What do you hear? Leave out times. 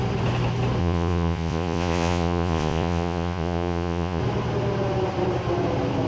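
Cabin sound of a 2004 New Flyer DE40LF diesel-electric hybrid bus under way: a steady low drone from the Cummins ISL diesel, with the Allison hybrid drive's whine rising and falling as the bus speeds up and slows.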